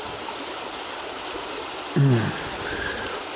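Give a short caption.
A steady, even rush of running water, like a creek flowing beneath the bridge.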